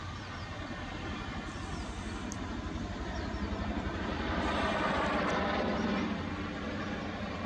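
CH-47J Chinook tandem-rotor helicopter flying past low, a fast, steady rotor chop with engine noise that swells to its loudest about five seconds in and then eases off.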